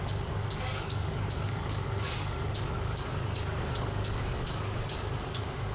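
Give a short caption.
Diesel switcher locomotive's engine running steadily as it moves slowly along the siding.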